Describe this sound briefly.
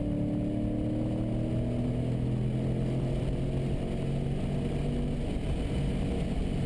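Car engine heard from inside the cabin, driven hard at track speed. Its pitch climbs repeatedly under throttle and falls back at gear changes and braking.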